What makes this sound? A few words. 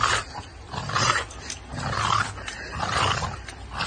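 dog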